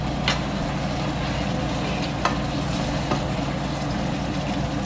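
Chicken karhai gravy sizzling in a frying pan as it is stirred with a metal utensil, which clicks against the pan a few times, over a steady low hum.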